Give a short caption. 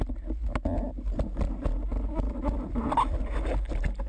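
Muffled underwater water noise as a speargun with a mounted camera is carried up toward the surface: a steady low rumble with frequent light knocks and clicks.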